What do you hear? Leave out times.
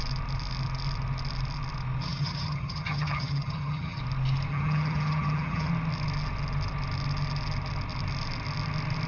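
Off-road vehicle engine running steadily while driving along a dirt track, its pitch rising briefly a couple of times.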